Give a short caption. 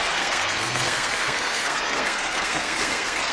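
Studio audience applauding steadily, with a few brief voices faintly underneath.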